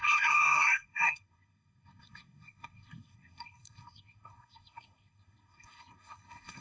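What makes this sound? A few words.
rooster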